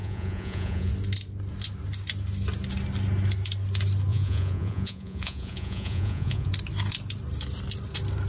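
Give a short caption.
Split corrugated plastic wire loom being handled and pushed onto the oxygen sensor wires: a run of irregular crinkling clicks and rustles over a steady low hum.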